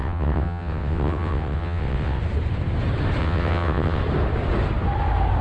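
Wind buffeting the microphone of a camera riding on the Big Thunder Mountain Railroad mine-train roller coaster, over the steady low rumble of the train running along its track. A rider's voice is heard briefly near the end.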